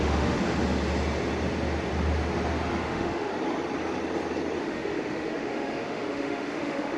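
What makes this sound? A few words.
passenger train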